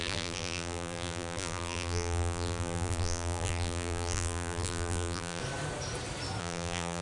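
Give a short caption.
Small birds chirping repeatedly in short high calls, with a few sharp clicks and a low steady rumble underneath.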